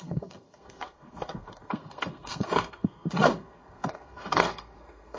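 A run of irregular mechanical clicks and short scraping rasps, with the louder rasps coming after about two and a half seconds.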